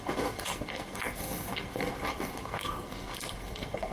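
A person chewing a mouthful of animal-style fries covered in crushed Hot Cheetos with the mouth closed, close to the microphone. Irregular crunching, with a few sharper crunches about a second apart.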